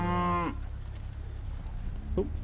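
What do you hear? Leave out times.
Beef cattle mooing.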